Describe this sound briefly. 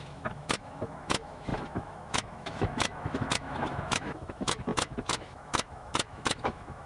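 Pneumatic 23-gauge pin nailer firing pins into wooden tabletop slats.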